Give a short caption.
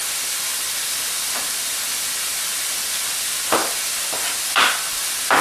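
Metal food cans knocking as a toddler sets them down on a wooden floor and a pantry shelf: about ten short, sharp knocks at uneven intervals, some in quick pairs, over a steady hiss.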